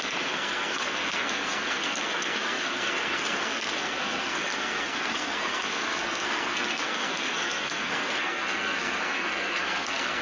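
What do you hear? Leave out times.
Steady rain pouring down on roofs and trees.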